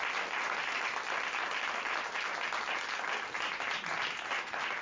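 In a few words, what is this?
audience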